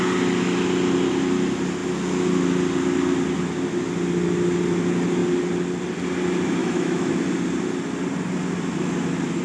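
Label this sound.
bus engine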